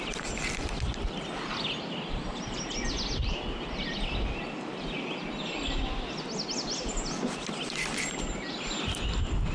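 Small birds chirping over a steady rush of river water, with scattered sharp clicks near the start and again near the end.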